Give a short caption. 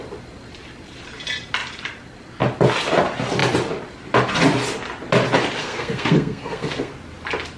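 Potting mix being scooped from a plastic tub and poured into a terracotta pot: irregular gritty rustles and pours, scrapes of the scoop against the tub, and a few light knocks.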